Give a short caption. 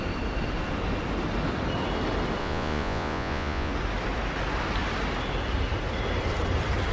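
Steady rumbling noise of a moving vehicle, with a few faint, brief high-pitched squeals over it.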